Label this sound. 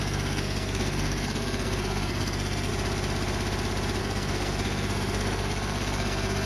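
washing machine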